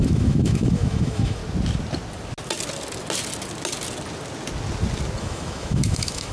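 Dry branches rustling and scraping through brush, then sharp snaps of dry sticks broken by hand: a few single cracks about two and a half seconds in and a quick run of cracks near the end.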